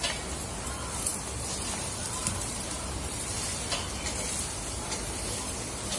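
A white plastic rice paddle scraping and knocking against a wok while cooked rice and chicken are turned and mixed, giving a handful of irregular light clicks over a faint steady hiss.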